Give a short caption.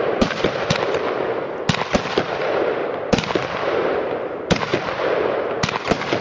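Weco Morpheus firework battery firing continuously.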